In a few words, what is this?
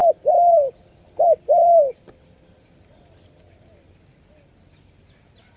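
dove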